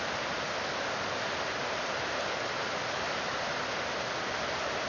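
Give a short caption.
Heavy rain falling steadily: a dense, even hiss with no single drops or gaps standing out.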